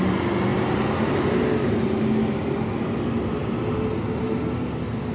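Rear-loader garbage truck's diesel engine running as the truck drives off, a steady engine note that slowly fades as it pulls away.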